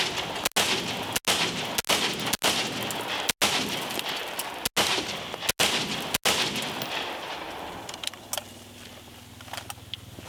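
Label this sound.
rifle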